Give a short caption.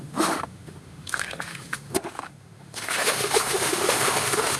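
Hand washing plastic toy cars in a basin of soapy water: first scattered small knocks and drips as the toys are handled.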